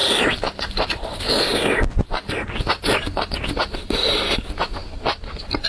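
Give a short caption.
Close-miked eating: slurping enoki mushroom strands in spicy broth and wet chewing, a dense run of small mouth clicks and smacks.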